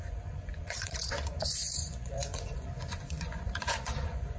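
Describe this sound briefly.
Small screwdriver working screws on a plastic toy RC car and its remote: scattered light clicks and taps of metal on plastic as the battery cover is undone.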